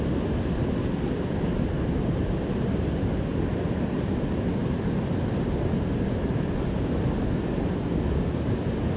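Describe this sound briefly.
Steady rushing water of a mountain stream, with a small waterfall pouring over a weir into the pool.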